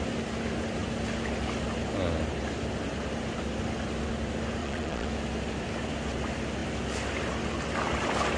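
Shallow sea water washing around a wading fisherman, under a steady low hum at one unchanging pitch. A brief swell of louder water noise comes about seven and a half seconds in.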